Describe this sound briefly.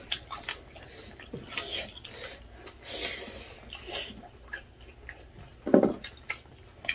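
Close-up eating sounds: wet chewing and lip smacks with scattered small, irregular clicks as two people eat rice and chicken drumsticks with their hands.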